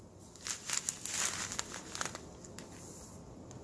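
Clear plastic bag of diamond painting drills crinkling as it is handled and turned over. A run of crinkles starts about half a second in and lasts around a second and a half, followed by a few single crackles.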